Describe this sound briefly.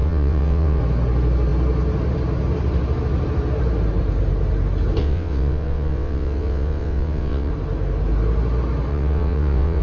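Scania N230UD double-decker bus's five-cylinder diesel engine running as the bus drives, a steady low rumble heard from inside the upper deck.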